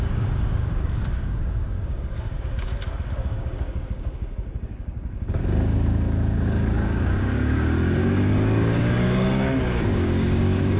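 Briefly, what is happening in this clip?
Honda Super Cub C125's air-cooled 125 cc single-cylinder engine and exhaust on the move.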